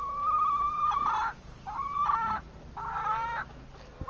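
Backyard hens calling: one long drawn-out call of about a second and a half, then two shorter calls.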